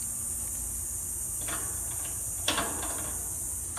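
A few short clicks and scrapes of a screwdriver working on the metal wire fan guard of an AC condenser, the sharpest about two and a half seconds in, over a steady high chirring of crickets.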